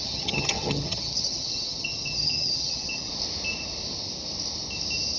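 Steady high drone of insects such as crickets, with scattered faint short chirps and a light click about half a second in.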